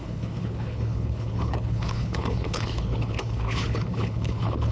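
Plastic food package crackling and clicking as it is handled and lifted off the shelf, starting about one and a half seconds in, over a steady low hum from the store's refrigerated display cases.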